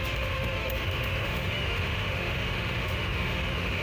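A steady mechanical hum with an even hiss, holding one level throughout, with a few faint light clicks from small metal parts being handled.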